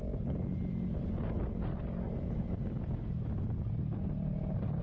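Motorcycle engine running at a steady road speed, with wind rushing over the microphone. Near the end the engine note starts to rise as the revs climb.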